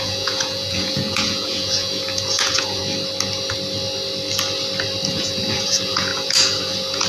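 Pen tracing around a paper pattern onto skai faux leather: faint scratching and scattered light clicks, one sharper click near the end, over a steady faint hum.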